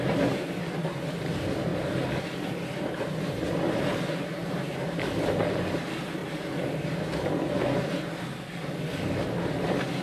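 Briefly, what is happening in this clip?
Wooden drawing machine running, its turntables and pen linkage arm turning with a steady, even mechanical hum.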